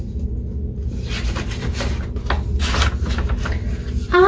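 Paper pages of a picture book rustling as they are turned and handled, a cluster of soft rustles in the middle. A woman's voice starts just before the end.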